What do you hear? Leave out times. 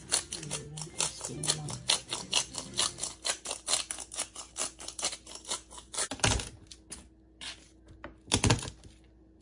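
Kitchen knife chopping on a plastic cutting board.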